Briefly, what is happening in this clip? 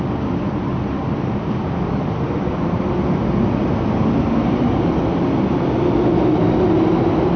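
MTR M-Train electric multiple unit pulling out of an underground platform behind glass platform screen doors: a steady rumble of wheels on rail with a motor hum that slowly rises in pitch and grows louder as the train accelerates.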